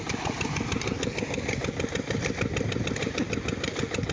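Water gushing from a tubewell pipe into a concrete tank, over an engine running steadily with a fast, even beat, most likely the engine that drives the pump.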